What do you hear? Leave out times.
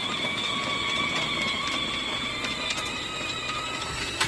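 Stuart Williamson model steam engine running steadily in steam, with a fast, even ticking from the eccentric rod on its eccentric sheave.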